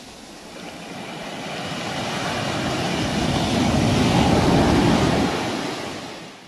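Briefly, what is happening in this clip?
Ocean surf washing up the sand at the water's edge: waves breaking and foam running in and draining back, the wash swelling and fading several times.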